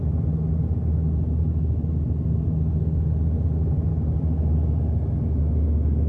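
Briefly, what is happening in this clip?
Turboprop airliner's engines and propellers heard from inside the passenger cabin: a loud, steady drone with a deep hum under it, on the landing approach with the landing gear down.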